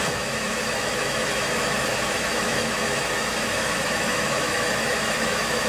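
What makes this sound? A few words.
furnace inducer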